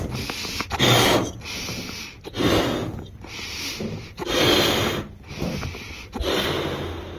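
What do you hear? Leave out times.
A rubber party balloon being blown up by mouth.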